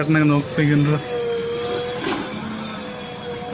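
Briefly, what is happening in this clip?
JCB backhoe loader's diesel engine running with a steady hum as the machine works the earth.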